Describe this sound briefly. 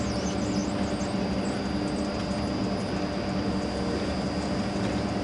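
Steady running noise of automated factory machinery, with a constant hum under it.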